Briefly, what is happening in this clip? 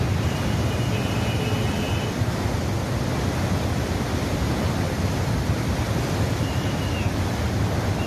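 Steady rush of flood water pouring through the barrage gates. Vehicle horns honk over it again and again.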